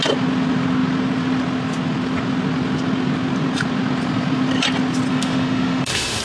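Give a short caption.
Kitchen cooking sounds: a steady low hum with a couple of sharp clicks.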